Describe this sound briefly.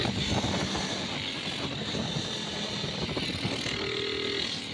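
Scooter engine fitted with a CPO PE24 carburettor on an otherwise stock engine, pulling under throttle on the road. Its note climbs as it accelerates and drops back when the throttle eases, a few times, over heavy wind and road noise on the microphone. The rider judges the carburettor to be running normally.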